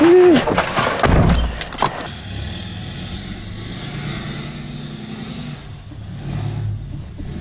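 A vehicle door being worked, with several sharp clicks and a heavy thump in the first two seconds. After that an engine idles steadily and much more quietly.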